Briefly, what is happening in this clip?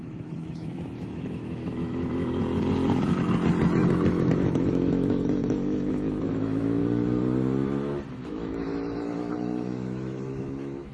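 A motor vehicle engine running and accelerating, its pitch rising steadily.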